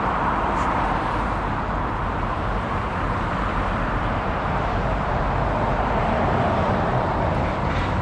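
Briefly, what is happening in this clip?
Steady road traffic noise from cars passing on the road below, swelling and easing gently, with wind rumbling on the microphone.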